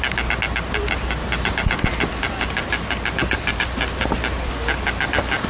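Blue-footed booby calling: bouts of short, raspy, wheezy pulses in quick succession, about six a second. Two sharp knocks come about one and a half seconds in.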